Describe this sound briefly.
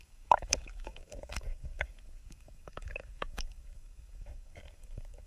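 Underwater sound of a river through an action camera's waterproof housing: a steady, muffled low rumble with scattered sharp clicks and knocks.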